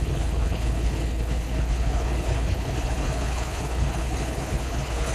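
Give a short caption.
Heavy rain and strong wind buffeting a moving van, heard from inside the cabin: a steady, loud rushing noise with a deep rumble of wind.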